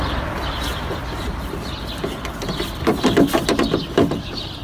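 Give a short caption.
Hand-tool work on a car door's lock mechanism: a screwdriver and fingers clicking and knocking on the plastic lock housing and metal door panel.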